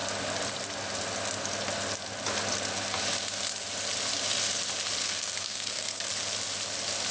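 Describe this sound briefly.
Sliced onion and shredded vegetables sizzling as they fry in butter in a frying pan, stirred with a wooden spatula.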